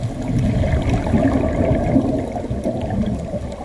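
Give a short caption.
Scuba diver breathing through a regulator, heard underwater: short hissing inhalations alternate with longer, louder bursts of low, gurgling exhaled bubbles, a few breath cycles in all.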